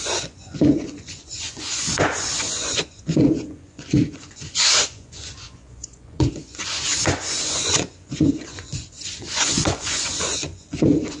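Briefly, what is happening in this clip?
Long, thin wooden rolling pin rolling dough out thin on a floured wooden board: wood rubbing and rolling.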